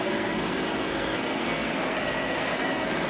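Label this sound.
tractor engine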